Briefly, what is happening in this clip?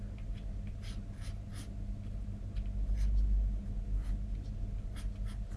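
Pencil drawing lightly on paper: faint, irregular short scratching strokes.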